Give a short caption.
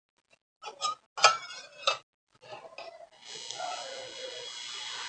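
A steel spoon stirring milk in a stainless-steel pan, faintly scraping and rubbing against the pan, with a few light clinks later on; the milk is being stirred as vinegar-water is added to curdle it into chhena.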